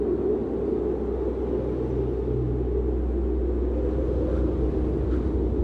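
A steady low rumble with no clear events, with a faint low tone about one and a half to two and a half seconds in.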